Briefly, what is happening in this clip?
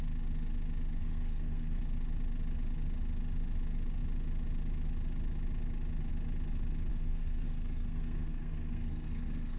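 Engine of a Scania OmniLink CL94UA bus running steadily at an even pitch.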